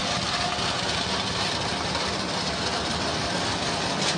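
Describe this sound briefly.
Cocopeat machine (coconut-husk grinder) running steadily while grinding husk, a continuous machine drone with a fast, even flutter.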